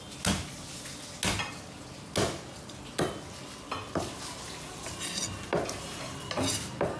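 Large knife chopping through Asian sea bass on a wooden chopping block: about eight sharp chops, roughly one a second, some with a brief metallic ring.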